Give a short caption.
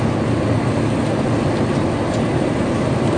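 Steady low roar inside the cabin of an Airbus A350 XWB on final approach, from its Rolls-Royce Trent XWB engines and the airflow.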